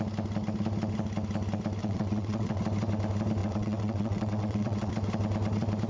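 Single-cylinder bored-up Honda CB motorcycle engine (66 mm piston, 28 mm carburettor) idling steadily through an aftermarket exhaust with a fast, choppy putter, while its carburettor is set for the stuttering 'brebet' idle.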